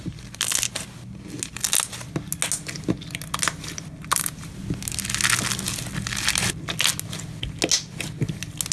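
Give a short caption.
Crunchy slime with small beads mixed in, kneaded and squeezed by hand, giving many short, irregular crackling pops.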